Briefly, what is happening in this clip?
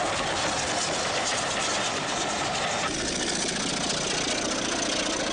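Passing train with wheels clattering over the rail joints, hauled by a steam locomotive.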